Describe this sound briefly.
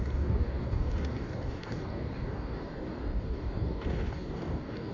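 Steady rush of a flowing stream, with wind buffeting the microphone in gusts. A few sharp clicks stand out.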